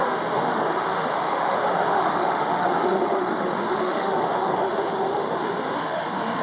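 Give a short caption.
Northrop F-5E Tiger II jets' General Electric J85 turbojets running on the ground at low power: a steady, loud rushing whine that does not rise or fall.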